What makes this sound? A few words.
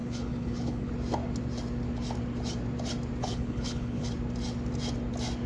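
oil pouring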